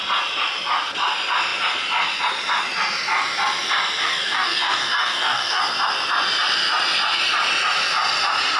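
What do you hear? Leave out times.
Sound decoder in an OO gauge model of an SECR Wainwright D class 4-4-0, playing steam chuffs through the model's small speaker.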